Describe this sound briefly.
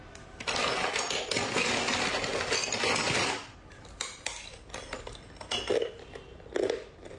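Hard clear ice sticks being bitten and crunched in the mouth.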